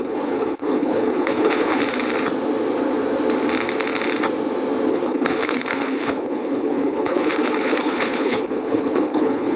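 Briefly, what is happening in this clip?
Manual stick-welding arc from a rutile electrode at about 80 amps, struck and broken off again and again in break-arc welding.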